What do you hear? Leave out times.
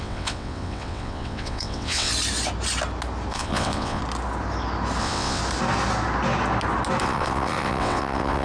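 Scattered sharp clicks and clacks of a folding electric bicycle's frame battery being handled: lock, latch and plastic casing knocking as the battery is unlocked and drawn up out of the frame.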